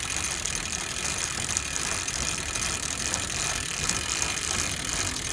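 Bicycle rear-hub freewheel clicking as the wheel coasts, a rapid, steady ticking.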